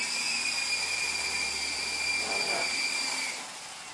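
MJX T-10 coaxial RC helicopter's electric motors and counter-rotating rotors spinning up with a rising whine, holding a steady high whine, then dropping away about three seconds in as the throttle is cut.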